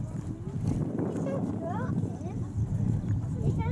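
Indistinct voices of people talking, over a steady low outdoor rumble.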